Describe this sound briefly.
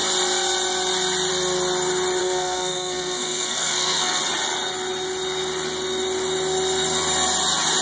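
Protos 500 electric RC helicopter in flight: the steady whine of its electric motor and drive gears, with the whoosh of the spinning rotor blades. The level dips a few times as it moves around.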